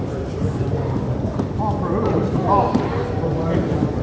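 Indistinct voices echoing in a gymnasium, with one louder voice calling out between about two and three seconds in, and a few faint knocks.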